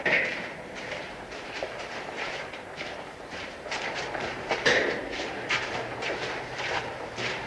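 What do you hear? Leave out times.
Cavers wading and scrambling through a wet cave passage: irregular splashes of water with knocks and scrapes of boots and gear on rock.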